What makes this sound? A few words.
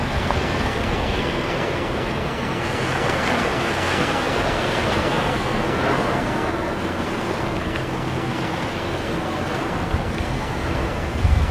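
ocean waves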